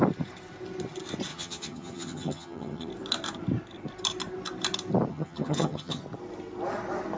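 Metal clinks, knocks and scrapes of nuts, washers and a wrench working on a threaded steel rod as the nuts are tightened, irregular and sharp, over a steady low hum.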